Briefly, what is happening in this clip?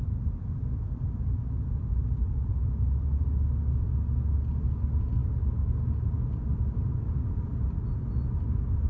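Steady low road and engine rumble of a moving car, heard from inside its cabin.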